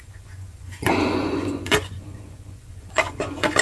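Plastic secondary air pump and its hose being handled and worked loose by hand: a rubbing scrape for just under a second, a single click, then a quick run of plastic knocks and rattles near the end.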